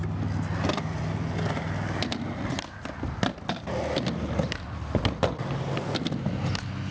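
Skateboard wheels rolling on concrete with a steady rumble. About two seconds in, a string of sharp clacks and knocks from the board begins.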